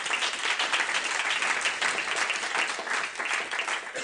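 Audience applauding, a dense steady clapping from many hands.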